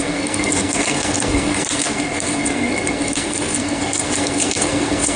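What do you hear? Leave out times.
Kitchen scissors snipping soft marshmallows into small pieces over a bowl, an irregular run of short snips and clicks of the blades, with the odd light knock against the bowl. A steady low hum runs underneath.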